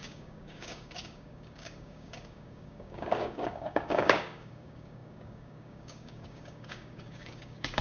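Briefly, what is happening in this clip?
Trading cards and foil pack wrappers being handled: scattered faint clicks and snips.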